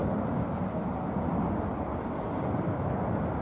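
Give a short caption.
Airbus A330-300 twin-jet climbing out after takeoff: a steady jet-engine rumble that swells and fades in slow waves.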